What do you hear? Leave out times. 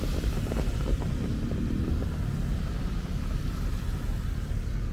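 Rainy outdoor ambience: a steady low rumble under a faint hiss of rain, with a few light scattered ticks.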